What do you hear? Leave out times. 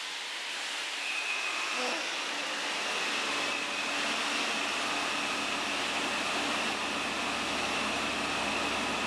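Supercharged LSX 376-B15 V8 in a C6 Corvette making a full-throttle pull on a chassis dyno.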